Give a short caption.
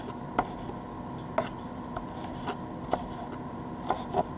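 Kitchen knife chopping green chili peppers on a wooden cutting board.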